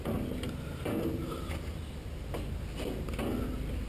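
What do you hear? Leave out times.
Scattered clicks and taps of hands working wires and push-on connectors at the terminals of an HVAC blower control board.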